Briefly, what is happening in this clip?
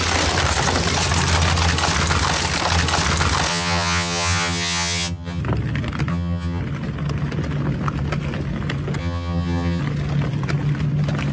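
Twin-shaft industrial shredder grinding and crunching material between its hooked cutter blades: a loud, dense grinding noise full of cracks and snaps.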